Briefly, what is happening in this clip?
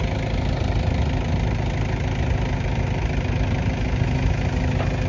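Diesel engines of a JCB 3DX Plus backhoe loader and a tractor running steadily while the backhoe digs rubble and loads it into the tractor's trolley.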